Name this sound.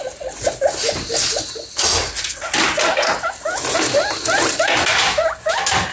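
guinea pig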